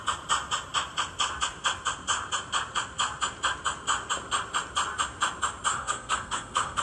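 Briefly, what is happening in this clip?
Sound-fitted HO-scale model of an NSWGR 38 class steam locomotive.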